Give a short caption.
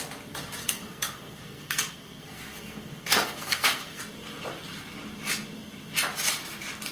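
Pages of a paperback book being leafed through by hand.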